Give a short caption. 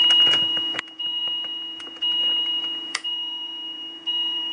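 Philips IntelliVue patient monitor sounding its asystole alarm.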